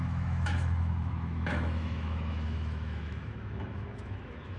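Two sharp metal clanks about a second apart as raku tongs knock against the steel drum, over a low engine-like hum that stops a little past halfway.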